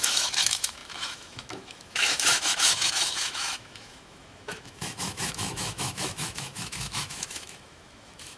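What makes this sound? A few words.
bread knife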